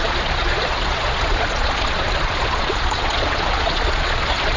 Stream sound
Binaural recordings
Sony PCM D100+ Soundman OKM II